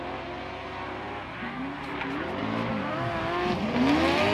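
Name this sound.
drift car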